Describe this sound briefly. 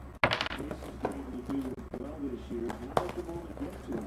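A few short crinkling and handling noises from trading-card packs and cards being opened and handled, over a faint voice in the background.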